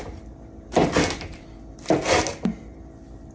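A rocker pizza knife crunching down through a crisp, well-baked pizza crust onto a cutting board: three sharp crunching cuts about a second apart.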